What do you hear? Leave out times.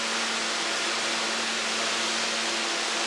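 Steady whirring hum of R160A subway trains, one creeping in to the platform and one standing at the other track, with several steady whining tones that hold without rising or falling.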